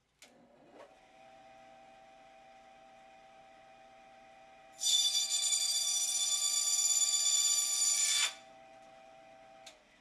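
Bandsaw switched on and running with a steady hum. About five seconds in, its blade cuts through a strip of perforated-metal 'dragon skin' drywall rasp with a loud, high-pitched screech for about three and a half seconds. The saw then runs on and is switched off near the end.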